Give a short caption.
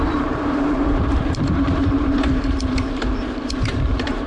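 Wind buffeting the microphone of a mountain bike rolling along rough, cracked pavement, with tyre noise and scattered clicks and rattles from the bike.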